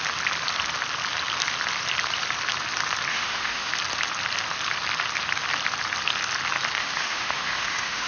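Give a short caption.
Lamb ribeye and vegetables sizzling in a frying pan over a fire: a steady crackling sizzle.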